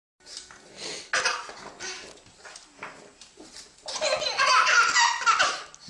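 A baby laughing, with a long, loud burst of laughter about three and a half seconds in. Short snorts from a pug nuzzling at the baby's feet come in between.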